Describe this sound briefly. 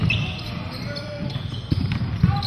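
Basketball game on a hardwood gym floor: a basketball bouncing on the boards under indistinct players' and spectators' voices, echoing in a large hall.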